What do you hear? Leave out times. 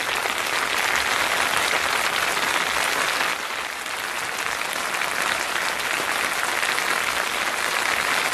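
Heavy rain pouring down.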